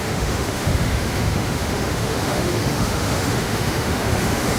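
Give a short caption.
Sea surf breaking against columnar basalt rocks: a continuous rushing wash with a few louder surges, and wind rumbling on the microphone.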